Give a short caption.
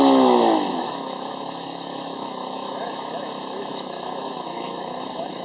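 Radio-controlled model biplane's engine idling.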